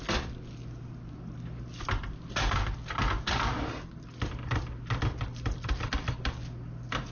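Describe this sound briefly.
Kitchen handling sounds while meatloaf is packed into pans: irregular knocks, taps and clatters of pans and dishes.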